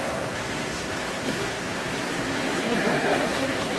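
Steady, even hiss of room noise in a large hall, with no distinct sound standing out.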